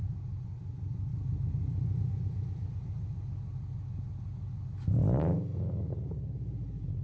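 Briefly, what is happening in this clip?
Naturally aspirated Subaru Impreza flat-four engine starting through a large single-tip exhaust.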